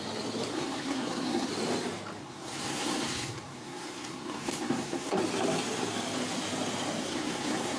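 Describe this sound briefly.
Axial SCX10 electric RC crawler running, its motor and gears whining and rising and falling in pitch with the throttle, with dry leaves rustling throughout. A few sharp clicks.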